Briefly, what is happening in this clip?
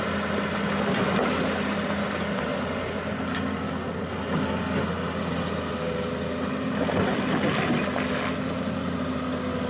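Komatsu PC200-6 hydraulic excavator's diesel engine running steadily under working load. Over it come repeated surges of grinding and crunching as the steel bucket digs and scrapes through broken concrete rubble.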